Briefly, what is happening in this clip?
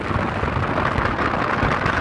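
Steady road and wind noise from travelling at expressway speed alongside a semi-trailer tanker truck: tyre roar and rushing air, with wind on the microphone.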